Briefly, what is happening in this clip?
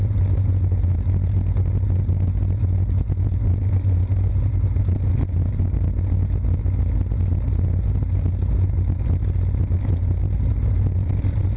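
Steady low rumble of road vibration and wind on a bicycle's seat-post-mounted GoPro Hero 2 in its housing while riding.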